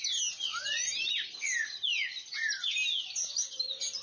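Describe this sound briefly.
Caged green-winged saltators (trinca-ferro) singing fast in a contest: rapid whistled phrases of quick up-and-down slurs, one on top of the other, almost without pause.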